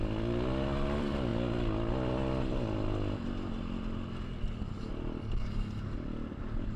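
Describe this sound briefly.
Pit bike engine revving up and down through the gears as it is ridden hard over dirt, with heavy wind rumble on the microphone.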